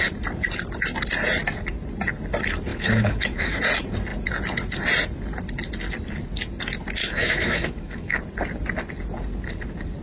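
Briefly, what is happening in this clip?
Close-miked eating of spicy braised crucian carp: irregular chewing and lip-smacking mixed with chopsticks scraping and tapping against the tray as fish meat is picked from the bones.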